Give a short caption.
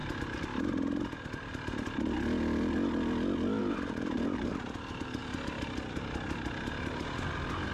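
Dirt bike engine running under constantly changing throttle on a trail ride, surging again and again as the throttle is opened and closed.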